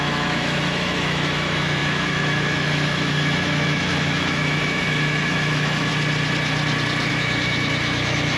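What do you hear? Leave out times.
Engine of a portable swingblade sawmill running steadily.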